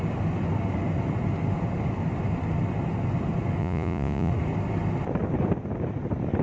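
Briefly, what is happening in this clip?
A light delivery truck's engine and road noise while driving on the highway: a steady running drone.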